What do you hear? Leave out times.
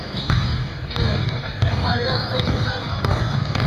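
Basketball bouncing on a hardwood court during a full-court game, amid indistinct players' voices.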